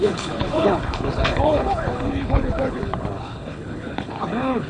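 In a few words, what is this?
baseball bat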